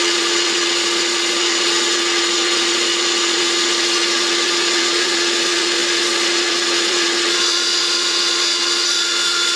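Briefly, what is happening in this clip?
Bench milling machine running steadily, its motor and spindle giving a constant whine.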